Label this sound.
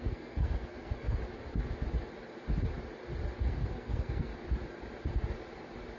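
carbide burr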